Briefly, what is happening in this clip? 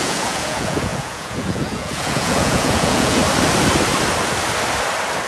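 Small waves breaking and washing up and back over a pebble beach, a steady rushing surf.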